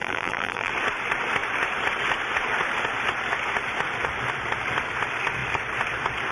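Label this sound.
crowd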